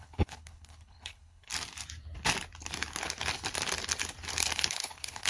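Clear plastic toy bag crinkling and rustling irregularly in the hands as it is pulled and torn open.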